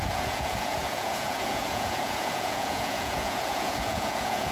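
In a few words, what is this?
mechanical hum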